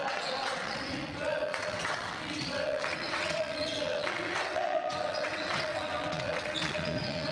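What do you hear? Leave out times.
A basketball bouncing on a hardwood court during play, with voices ringing through a large hall.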